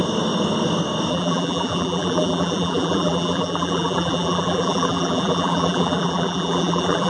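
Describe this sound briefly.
A steady low mechanical hum, like a running engine or motor.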